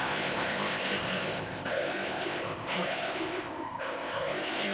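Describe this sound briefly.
Drift car's engine revving hard.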